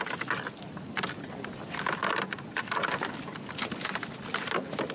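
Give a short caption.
Wet cast net being shaken out over a plastic bucket, with irregular clusters of clicks and patters as the catch and dripping water fall in.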